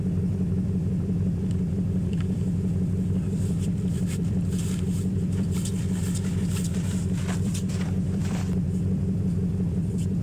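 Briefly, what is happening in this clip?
Vehicle engine idling steadily at close range.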